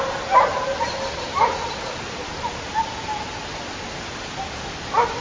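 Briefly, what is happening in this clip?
A series of short, pitched animal calls from a distant animal.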